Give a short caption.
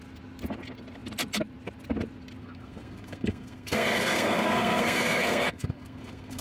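Tools and metal parts clicking and knocking against a stripped-down small-block Chevy engine block.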